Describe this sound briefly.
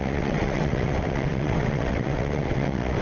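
Suzuki GSX1400 inline-four engine running at a steady road cruise under a loud, constant rush of wind on the microphone.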